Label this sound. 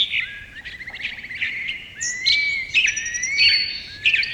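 birds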